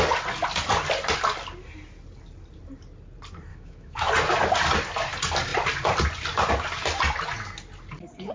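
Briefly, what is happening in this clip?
Babies splashing and slapping bath water in a bathtub, in two bouts of quick splashes with a quieter lull between them.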